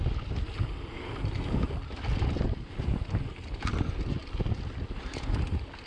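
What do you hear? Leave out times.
Wind buffeting the microphone in irregular low rumbling gusts, with an occasional sharp click.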